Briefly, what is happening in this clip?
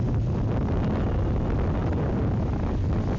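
Loud, steady running of motorcycle engines in a riding column, heard from among the bikes on the move, with wind buffeting the microphone.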